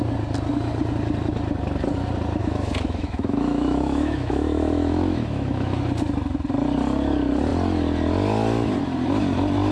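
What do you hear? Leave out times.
Honda XRE 300's single-cylinder four-stroke engine running under a rider on a dirt trail, revs rising and falling, with a few sharp knocks.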